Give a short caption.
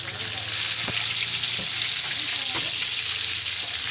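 Samosas deep-frying in hot oil in a kadhai, fried golden and ready to lift out: a steady sizzle.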